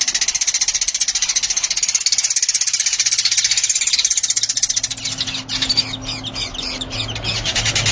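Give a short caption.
Swiftlet chicks in the nest begging.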